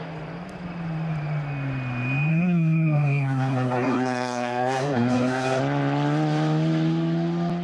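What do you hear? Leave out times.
Suzuki Swift rally car's engine revving hard through the gears through a series of bends, its pitch climbing and dropping sharply with each shift and lift.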